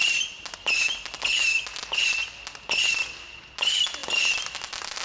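Extra FX Missile Assault 150-shot missile cake firing a rapid volley of whistling surface-to-air missiles, about one and a half a second, each a short high whistle with a rush of crackling.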